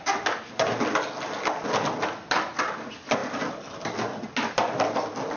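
Skateboard rolling over rough, broken concrete, the wheels rumbling, with repeated clacks and knocks from the board.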